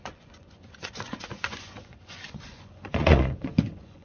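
Cardboard toy and game boxes being handled and lifted out of a plastic laundry basket: light rustles and knocks, then a heavy dull thump a little after three seconds in and a smaller knock just after.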